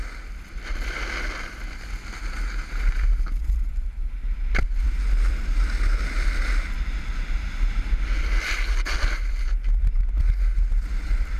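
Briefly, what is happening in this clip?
Wind buffeting an action camera's microphone during a fast run down a groomed ski slope, a steady low rumble. Over it, the hiss of edges carving across the snow swells and fades with each turn.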